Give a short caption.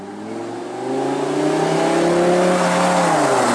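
A run of sports cars accelerating away one after another, the first a Bentley Continental GT convertible. Their engines rise and fall in pitch through the gear changes, and each pass breaks off abruptly.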